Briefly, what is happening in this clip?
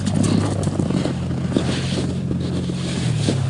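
Ice skimmer scooping and scraping slush and ice chips out of a freshly drilled ice-fishing hole, in short repeated scrapes.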